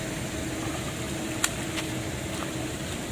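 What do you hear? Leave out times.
Steady low background hum with a faint steady tone in it, and a few sharp clicks.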